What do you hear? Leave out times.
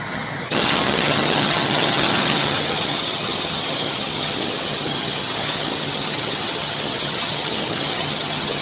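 Whitewater cascade pouring over boulders into a plunge pool: a steady, dense rush of falling and churning water.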